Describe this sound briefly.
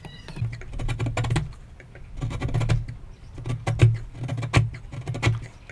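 A steel chisel cutting and paring out a mortise in a wooden beam by hand, the blade biting and levering out chips.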